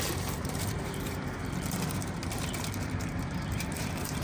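Clear plastic bag crinkling now and then as it is handled, over a steady low hum.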